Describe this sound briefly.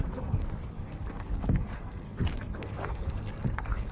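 Kayak paddling on a creek: paddle strokes splashing and dripping water, with a steady low rumble of wind on the microphone.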